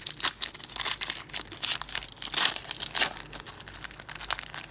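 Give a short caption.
Foil wrapper of a Panini Prizm football card pack being torn open and crinkled by hand.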